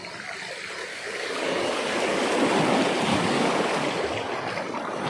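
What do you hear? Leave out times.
Small sea waves washing over a shallow coral reef flat and rocky shore.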